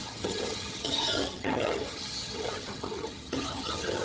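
Blended curry paste sizzling in hot oil in a steel pot while it is stirred, the utensil scraping against the pot in several strokes.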